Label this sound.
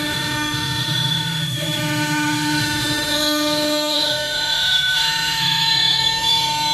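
CNC router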